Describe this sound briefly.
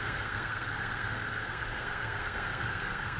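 Airflow rushing over a wingsuit and its mounted camera in flight, a steady wind noise with a constant high whistle and a low rumble.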